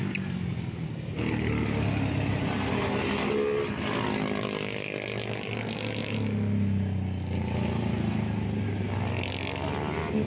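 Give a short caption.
Several motorcycles passing one after another at speed, engines revving hard, their pitch climbing and falling again and again as each bike goes by.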